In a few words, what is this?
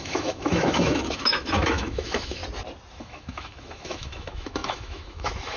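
metal clanking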